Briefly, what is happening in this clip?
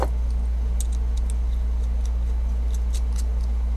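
Light, scattered metallic ticks and clicks as small screws and parts are handled and started into a titanium pocket knife during reassembly.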